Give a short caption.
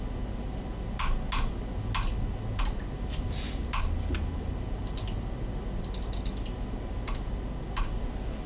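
Typing on a computer keyboard.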